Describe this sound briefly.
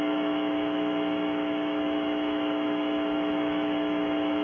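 Steady electrical hum on an old radio-link recording: a fixed low tone with higher overtones over a bed of hiss, holding unchanged.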